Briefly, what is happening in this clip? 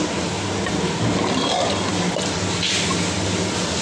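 A metal spoon stirring mutton curry in an aluminium pressure cooker.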